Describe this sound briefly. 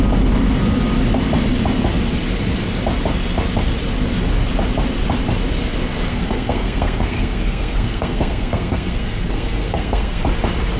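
A train passes at speed.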